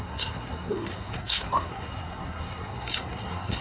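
Footsteps crunching on a gritty paved path: sharp crisp scuffs at a walking pace, some steps louder than others, over a steady low rumble.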